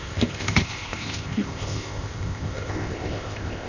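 Wind rumbling on the phone microphone, with a few sharp clicks and knocks in the first second.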